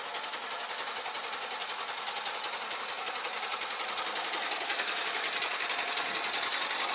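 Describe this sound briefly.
Engine and belt-driven spray pump of a riding pesticide sprayer running with a steady mechanical chatter.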